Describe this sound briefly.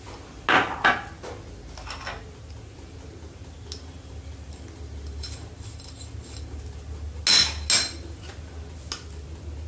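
Sharp clicks from kitchen utensils over faint room tone.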